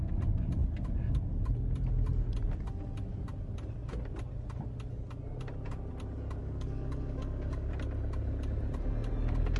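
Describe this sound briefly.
Motorhome engine and road noise heard from inside the cab, a steady low rumble with frequent light clicks and rattles.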